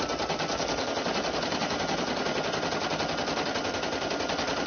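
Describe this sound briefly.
Brother PE800 embroidery machine stitching an applique placement line at speed.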